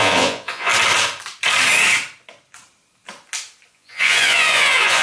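Drill-driver driving screws into a wooden frame: a few short trigger runs in the first two seconds, some clicks, then a longer run from about four seconds in whose motor pitch sinks.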